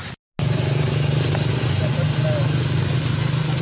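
A steady low motor drone that starts abruptly after a brief silent cut about half a second in, much louder than the sound before the cut.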